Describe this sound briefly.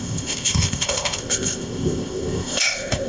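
Metal spoon scraping and tapping as it spreads a moist grated-carrot mixture over plastic wrap.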